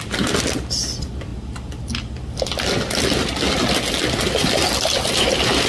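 Clear plastic bag of dry pasta crinkling as the hard pasta pieces rattle and tumble out of it into a pot of boiling water, a rapid patter of small clicks. It eases off about half a second in and picks up again, denser, about two and a half seconds in.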